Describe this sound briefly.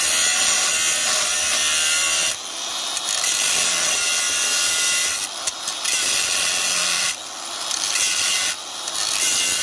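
Angle grinder with a thin cut-off wheel cutting slits into the steel rivet heads of a rusty truck frame crossmember, so the heads can be sheared off.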